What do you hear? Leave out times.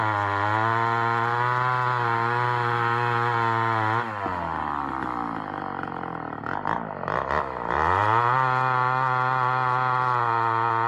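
Homelite Super XL Auto two-stroke chainsaw running at high revs while cutting through a large log.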